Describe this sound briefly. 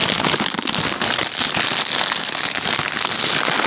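Crinkly plastic pretzel bag being handled close to the microphone.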